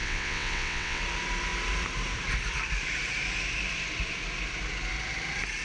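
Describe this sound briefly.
A racing kart's motor running hard, heard from the driver's seat.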